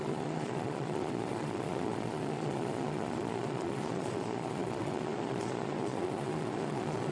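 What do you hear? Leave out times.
Steady rushing cabin noise of a Boeing 787-8 Dreamliner in cruise, heard from inside the passenger cabin: constant airflow and engine noise with no change in pitch.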